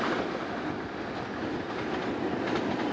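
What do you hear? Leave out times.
Class 444 electric multiple unit running over a steel bridge.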